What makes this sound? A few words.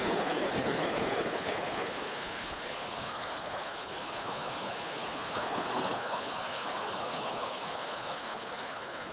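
ocean waves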